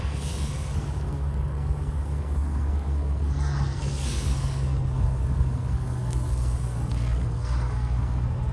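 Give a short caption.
Small sea waves washing onto a pebble beach. Each wash is a brief hiss, repeated several times.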